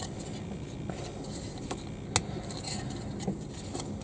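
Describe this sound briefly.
Small plastic building bricks being handled and snapped together: irregular sharp clicks and light clatter, some in quick clusters, over a faint steady background hum.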